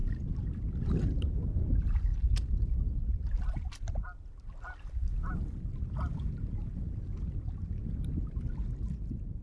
Sound recording by Zoe Soto. Wading in Kunkel Lake near the boathouse, Ouabache State Park, Bluffton, IN. Recorded at an Arts in the Parks Soundscape workshop at Ouabache State Park, Bluffton, IN. Sponsored by the Indiana Arts Commission and the Indiana Department of Natural Resources.
Bluffton, IN, USA, April 2019